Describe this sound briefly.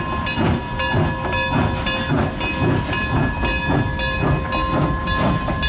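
Narrow-gauge steam locomotive No. 482, a K-36 2-8-2, pulling away with a fast, even run of exhaust chuffs over a steady hiss of steam.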